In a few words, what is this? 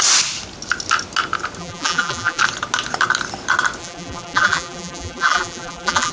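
air regulator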